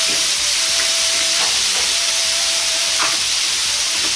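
Water just poured into a very hot wok of stir-fried daikon, sizzling and hissing as it boils off in steam, with a few sharp clicks of the ladle against the wok.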